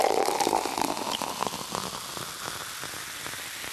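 Carbonated soda fizzing after a pour: a dense crackle of popping bubbles that fades gradually.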